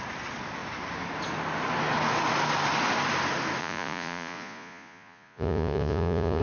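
A vehicle passing on a wet street: a swell of tyre hiss that builds to a peak about two seconds in, then fades away. It cuts off abruptly, about five seconds in, to the steady engine hum and low rumble heard inside a moving bus, with a faint held tone over it.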